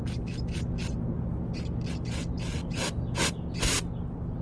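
Aerosol brake cleaner sprayed in about a dozen short spurts through a small carburetor's clogged pilot jet, the longest spurt near the end, using the pressure to force the crud out of the jet. A steady low hum runs underneath.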